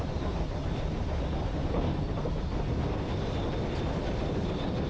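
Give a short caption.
Polson 70 steam locomotive running along the track, heard from inside its cab: a loud, steady running noise of the engine and wheels on rail, with no letup.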